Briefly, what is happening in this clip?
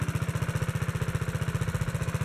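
Kohler K91 single-cylinder engine on a 1957 Wheel Horse RJ-35 garden tractor running steadily and evenly, warming up after a cold start.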